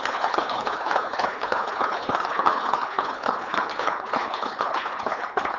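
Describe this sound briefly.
Audience applauding.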